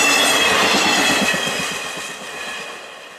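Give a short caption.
A railcar's horn sounds as it approaches, its tone falling slightly.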